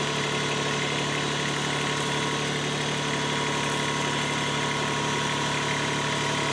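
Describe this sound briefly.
LS MT125 sub-compact tractor's diesel engine running steadily while its front loader works.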